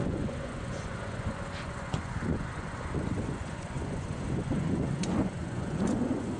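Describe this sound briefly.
A car engine accelerating, its pitch climbing in several steps, over steady wind and road noise.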